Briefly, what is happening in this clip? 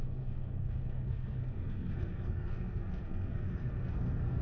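Intercity coach's engine running as the bus moves off, heard from inside the cabin.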